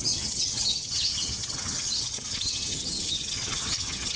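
Water from a garden hose spraying onto grass and a young goat being washed by hand, a steady hiss of spray.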